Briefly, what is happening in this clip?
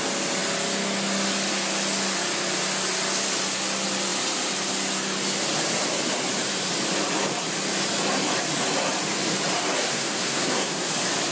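Pressure washer jet spraying onto a car's bodywork and wheels: a steady hiss over a steady hum.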